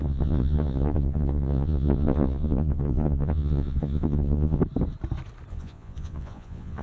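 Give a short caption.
Boat motor speeding up.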